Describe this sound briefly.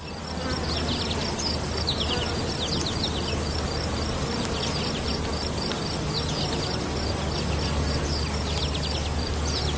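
Outdoor wildlife chirping: a steady, evenly repeating high-pitched chirp that runs on throughout, with short falling chirps scattered over it and a low hum underneath.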